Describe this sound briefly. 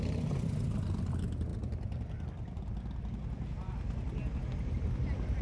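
Shelby Cobra–style roadster's engine rumbling low and steady through its side exhaust pipes as it rolls slowly past.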